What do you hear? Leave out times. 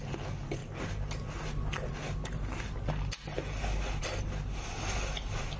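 Close-miked mouth sounds of eating a frozen fruit: a dense run of small crackles and clicks as it is licked, sucked and bitten, over a steady low hum.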